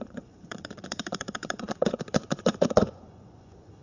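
Rapid tapping on a small container, about eight knocks a second for a couple of seconds, knocking the last of the bright flake aluminum powder out into a plastic bag.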